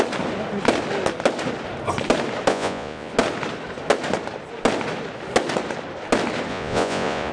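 Aerial fireworks display: shells bursting in quick succession, sharp bangs at irregular intervals about twice a second, over a steady hiss and crackle between them.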